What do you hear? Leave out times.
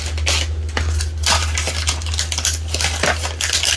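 Irregular plastic crinkling and rustling as a diamond painting canvas and its plastic cover film are handled, over a steady low electrical hum.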